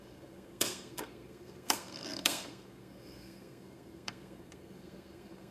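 Control knobs on a Califone 1455K record player being turned by hand, the rotary switch clicking: four sharp clicks in the first two and a half seconds, then one fainter click a couple of seconds later.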